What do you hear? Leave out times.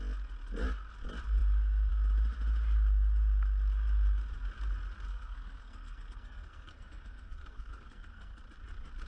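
Dirt bike engine running and revving up and down while riding a trail, under a heavy low rumble, with several sharp knocks and some clatter from the bike.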